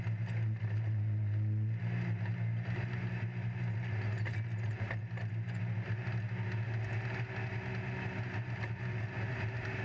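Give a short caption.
Off-road race vehicle's engine running hard, heard from inside the open-sided roll-cage cockpit, a loud steady drone whose pitch shifts a few times. Over it come frequent short knocks and rattles from the chassis over rough dirt.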